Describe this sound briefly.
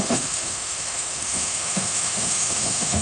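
Freshly added raw sliced onions sizzling in hot oil in an aluminium pot, with a steady high hiss. A wooden spatula stirs through them, making a few faint knocks and scrapes.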